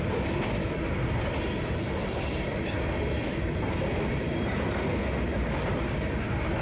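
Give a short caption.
Freight cars of a Norfolk Southern mixed freight train (covered hoppers and tank cars) rolling past close by: a loud, steady rumble of steel wheels on the rails, with clatter from the trucks.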